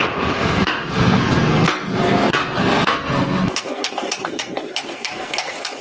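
A round wooden carver's mallet tapping the end of a carving gouge, driving it into a wooden door panel: a run of sharp knocks, about one a second at first, then quicker and lighter after an abrupt change in the sound a little past halfway.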